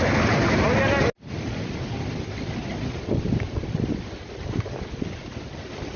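Repeated shouting voices over wind and surf, cut off sharply about a second in. After a brief dropout comes a quieter rumble of wind on the microphone and breaking waves, with a few faint thumps.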